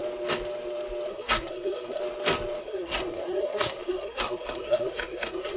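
Electric drain-cleaning machine running with a steady hum while its spinning cable is fed by hand into a washing machine drain line. Irregular sharp clicks and clacks from the cable come about once or twice a second.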